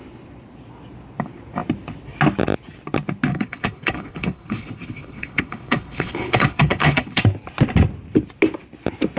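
Irregular clicks and clinks of small metal parts being handled and fitted by hand against an aluminium Honda Prelude manual transmission case, starting about a second in and growing busier toward the end.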